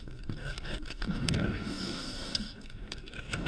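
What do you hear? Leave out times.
Underwater noise picked up by a submerged camera: water rushing over the housing in uneven surges, with a few low rumbles.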